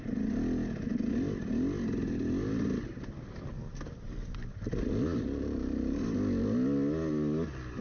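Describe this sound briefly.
Two-stroke Yamaha dirt bike engine revving up and falling back again and again as it is ridden over rough trail, with a couple of short lulls between bursts of throttle.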